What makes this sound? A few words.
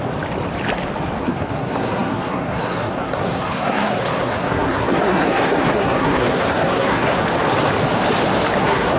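ocean waves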